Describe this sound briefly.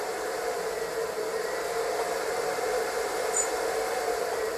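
Power inverter's cooling fan spinning up and running steadily with an electrical hum while a kettle is plugged into it; the kettle's light is not on, so it is not heating.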